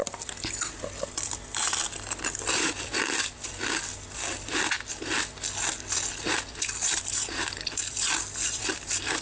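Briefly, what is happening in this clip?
Someone chewing mouthfuls of freezer frost close to the microphone: a dense, irregular run of crisp icy crunches.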